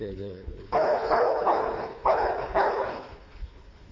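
A dog barking: about five loud barks in quick succession, starting about a second in and ending near the three-second mark.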